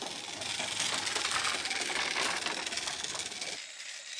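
Scooter wheels rolling over the planks of a wooden boardwalk, a dense fast rattle of clicks. It cuts off abruptly near the end, giving way to a steady high insect drone.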